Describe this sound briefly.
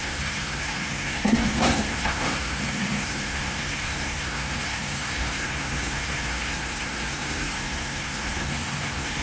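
Shell-on shrimp sizzling as they fry in a nonstick pan, stirred with a wooden spatula.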